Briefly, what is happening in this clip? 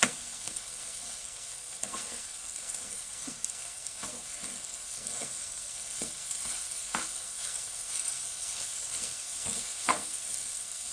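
Fried rice sizzling in a frying pan over a gas flame while a metal spatula stirs and scrapes it.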